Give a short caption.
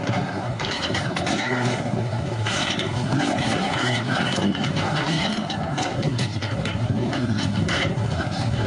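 Kobelco SK200 hydraulic excavator's diesel engine running steadily under work, with repeated knocks and scrapes as the steel bucket works through broken concrete rubble.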